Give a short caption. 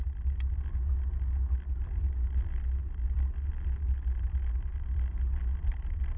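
Bicycle riding along a gravel path, heard from a handlebar-mounted camera: a steady, loud low rumble of wind and ride vibration on the microphone over the hiss of the tyre on gravel, with scattered faint clicks.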